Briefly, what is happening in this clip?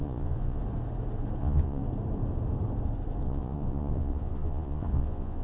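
Steady low rumble of road and engine noise inside a car cruising on an expressway.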